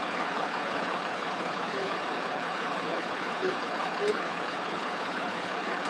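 Steady running of an idling emergency vehicle's engine at an accident scene, an even rumble at constant level.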